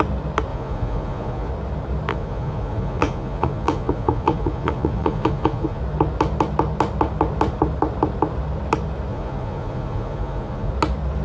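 A spoon stirring a thick chocolate-malt cereal mix in a porcelain bowl, tapping and clinking against the bowl's side. A few separate taps come first, then a quick run of about three to four taps a second for several seconds, and one last tap near the end.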